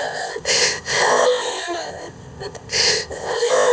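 A woman sobbing hard. Long, wavering cries fall in pitch, broken by sharp gasping breaths.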